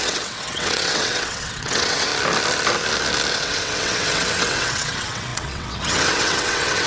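Electric fillet knife running, its blades buzzing as it slices a crappie fillet off the backbone, with a few short pauses between passes.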